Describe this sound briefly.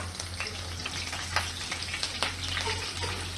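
Cumin seeds and chopped green chillies sizzling and crackling in hot oil in a nonstick wok, the tempering stage of the dish.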